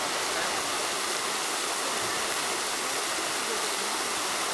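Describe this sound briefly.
Fountain jets spraying and splashing back into the basin: a steady rush of falling water.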